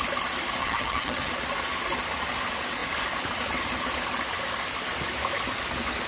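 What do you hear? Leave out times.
Small woodland stream faintly trickling over rocks, a steady quiet babble with a couple of tiny ticks.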